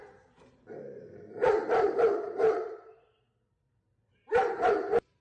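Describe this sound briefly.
A large dog barking in rapid volleys of several barks each, in four bursts with short silent pauses between them.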